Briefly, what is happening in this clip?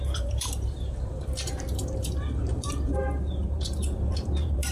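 Several people eating soupy curry from a metal tray: chewing and lip-smacking, with spoons clicking against the metal now and then, over a low steady hum.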